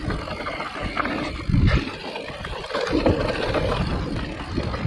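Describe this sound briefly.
E-mountain bike rolling down a gravel trail: tyres crunching over loose gravel and the bike rattling, with uneven wind rumble on the microphone.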